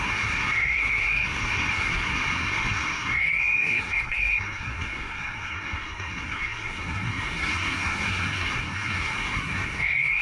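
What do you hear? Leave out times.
Wind rushing over the camera and tyres rolling on a dirt trail during a mountain bike descent.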